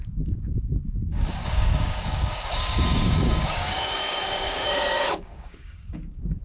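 Cordless drill running at the wall's bottom plate for about four seconds, starting about one and a half seconds in and cutting off suddenly, with a whine that steps up in pitch partway through.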